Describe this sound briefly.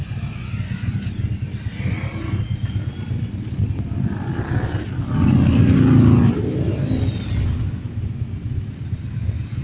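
A column of heavy cruiser motorcycles riding past one after another at low speed, their engines rumbling, swelling five or so times as individual bikes pass close.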